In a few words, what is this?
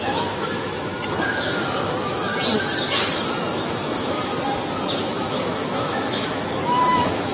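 birds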